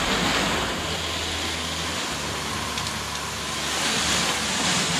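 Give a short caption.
Water jet from a spray nozzle hissing steadily against an aluminum boat hull and the driveway, rinsing off a hull cleaner.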